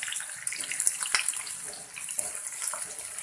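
Quartered onions sizzling in hot oil in a frying pan, with the scrapes and light knocks of a wooden spatula stirring them against the pan.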